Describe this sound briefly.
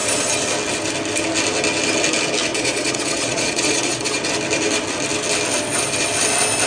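Bandsaw running steadily while its blade cuts into a small block of timber, making a series of relief cuts.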